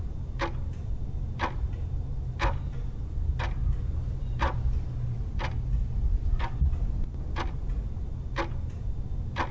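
Clock ticking once a second, ten sharp ticks in all, over a low steady hum: a countdown ticking effect.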